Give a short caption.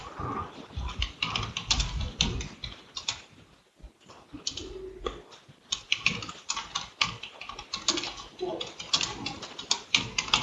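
Computer keyboard typing: fast runs of keystrokes broken by short pauses, faint, with a few dull low knocks among them.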